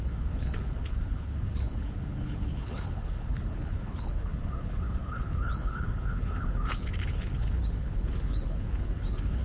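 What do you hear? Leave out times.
Birds calling in the trees.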